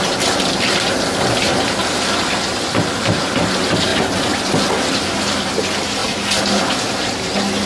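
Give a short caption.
Tap water running steadily from a faucet onto a cutting board, splashing over rubber-gloved hands and a piece of red sea bream as it is rinsed. Occasional sharp knocks sound on the board.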